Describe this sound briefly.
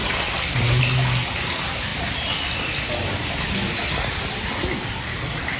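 Steady hiss of trickling water.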